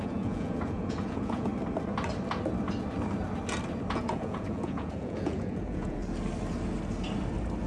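A long metal ladle stirring mutton in a large brass cooking pot, scraping and clinking against the metal, with a string of sharp knocks from about one to five and a half seconds in, over a steady rushing noise.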